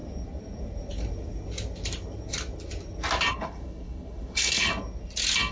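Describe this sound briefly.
Scattered metallic clicks and clinks of a hand tool and loose parts worked inside the open crankcase of an International Harvester Type M hit-and-miss engine, at the connecting-rod big-end bearing.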